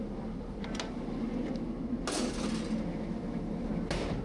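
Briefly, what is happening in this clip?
Restaurant kitchen line during service: a steady hum under scattered clanks and knocks of pans, plates and utensils.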